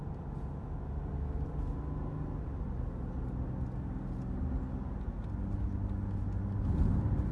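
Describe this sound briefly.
Car driving on a highway, heard from inside the cabin: a steady low rumble of engine and tyres on the road.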